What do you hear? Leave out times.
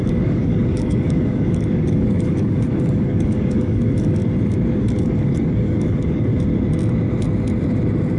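Jet airliner cabin noise on final approach with flaps extended: a steady roar of engines and rushing air, with a constant hum tone running through it.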